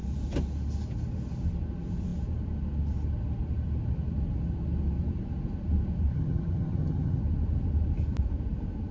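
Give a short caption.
Car driving along.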